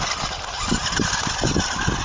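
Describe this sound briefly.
Electric motor and gears of a 1/16-scale 4WD rock crawler RC car whining as it drives over dirt, the pitch wavering with the throttle, against irregular low thumps.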